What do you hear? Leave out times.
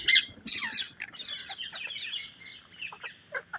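A flock of rose-ringed parakeets calling: harsh, high squawks and chatter in bursts with short pauses.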